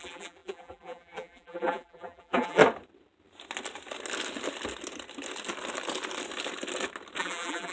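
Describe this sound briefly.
Clear plastic wrapping crinkling and cardboard packaging rustling as a VR headset is unpacked by hand.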